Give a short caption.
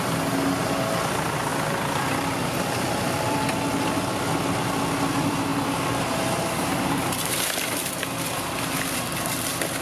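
Kobelco SK140 hydraulic excavator's diesel engine running steadily under load while its bucket pushes against a palmyra palm, with the cracking and splintering of palm wood and roots.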